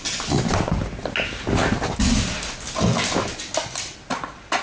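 A small knife scraping and cutting at the packaging of a face-cream jar, heard as an irregular run of short scratches, rustles and light knocks. The loudest knock comes about two seconds in.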